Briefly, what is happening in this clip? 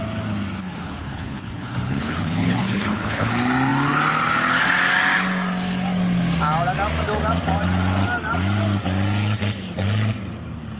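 Off-road 4x4 truck engines revving hard again and again, their pitch rising and falling, with voices in the background.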